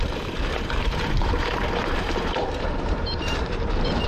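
Gravel bike tyres rolling over a rough lane, with a constant fine crackle of grit under them and wind rumbling on the microphone.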